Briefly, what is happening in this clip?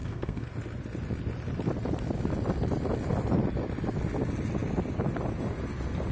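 Wind buffeting the microphone of a camera moving along a road, over a steady low vehicle rumble.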